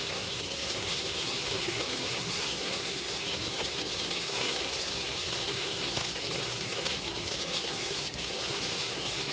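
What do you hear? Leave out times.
Heavy rain hitting the roof and windshield of a moving car, heard from inside the cabin as a steady, dense hiss, with the car's engine and tyres on the wet road underneath.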